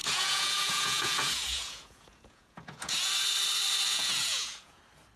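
Cordless drill-driver backing screws out of a sheet-metal cover: two runs of about two seconds each, a second apart, the second winding down in pitch as it stops.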